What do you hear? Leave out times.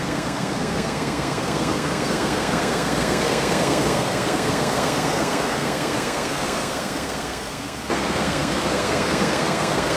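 Heavy surf: large waves breaking and foam rushing up the beach in a continuous roar that swells and eases.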